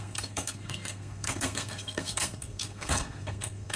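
Irregular sharp clicks and clacks of the Toshiba 32P1400VJ TV's aluminium LED backlight strips being unclipped and lifted off the plastic back chassis, with a low steady hum underneath.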